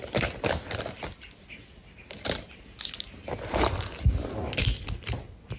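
A handful of makeup brushes clicking and rattling against each other as they are handled and laid out in a row, irregular light taps with two louder knocks a little past halfway.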